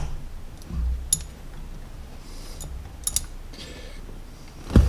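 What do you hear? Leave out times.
Steel hand wrenches clinking against the adjustment nuts of a short-throw T-5 shifter as they are held and tightened.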